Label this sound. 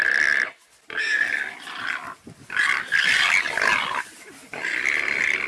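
warthog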